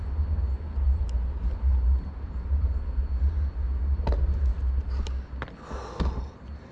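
Wind rumbling on an action camera's unprotected microphone while cycling, with a few sharp clicks in the second half. The rumble eases near the end.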